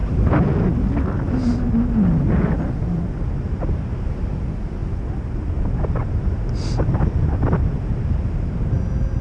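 Wind rushing over the microphone during a paraglider flight: a loud, steady low rumble of airflow, with a few brief fainter sounds over it.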